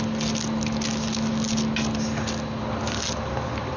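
Light scratchy rustles and ticks, scattered every second or so, as a kitten bats at a dangling string, with a faint steady hum underneath.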